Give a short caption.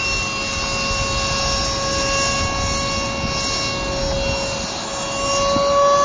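Radio-controlled model jet in flight: its engine gives a steady high whine that wavers and bends in pitch as the model moves about the sky.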